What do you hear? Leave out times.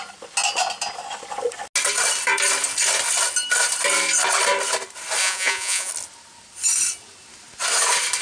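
Metal spatula scraping and stirring sunflower seeds in a large metal cooking pot: repeated scrapes and rattling strokes with short pauses.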